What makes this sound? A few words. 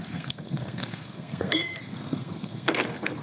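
ice and glass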